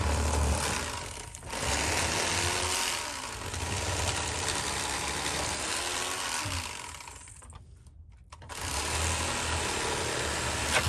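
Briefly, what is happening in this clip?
Electric fillet knife buzzing as it saws fillets off crappie.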